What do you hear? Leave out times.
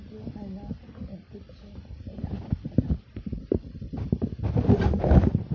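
Handling noise from a phone being picked up and carried while it records: irregular knocks, rubs and rustles right on the microphone, with snatches of a woman's voice.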